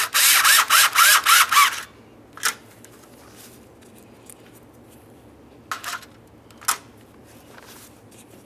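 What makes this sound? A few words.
power ratchet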